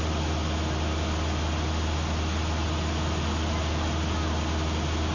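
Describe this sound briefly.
Single-engine light aircraft's piston engine and propeller droning loudly and steadily in level cruise: a deep, even hum.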